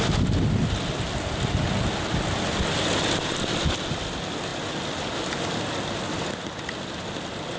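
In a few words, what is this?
rain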